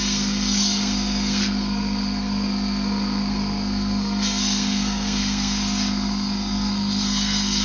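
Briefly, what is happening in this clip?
Hot-air rework gun blowing on a circuit board to melt its solder: a steady fan hum under an airy hiss that swells and fades several times.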